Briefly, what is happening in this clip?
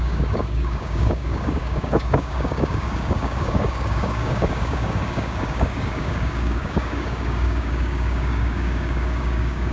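Heavy diesel earthmoving machinery running.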